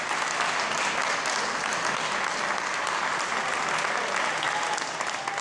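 Audience applauding, a steady patter of many hands clapping that eases slightly near the end.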